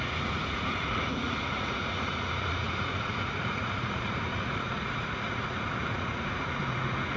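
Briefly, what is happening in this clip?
Small handheld butane torch burning with a steady hiss as it heats a plug terminal to melt solder into the wire.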